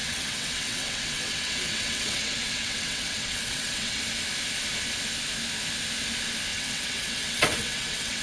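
Steady hiss of steam escaping from New Zealand Railways Ja class steam locomotive 1275 as it stands on a turntable. A single sharp knock sounds near the end.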